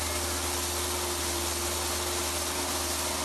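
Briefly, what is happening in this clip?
Bobcat skid-steer loader running steadily while its hydraulic rotary broom spins and sweeps snow.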